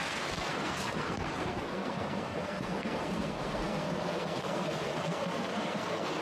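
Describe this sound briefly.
Small rocky creek running over stones.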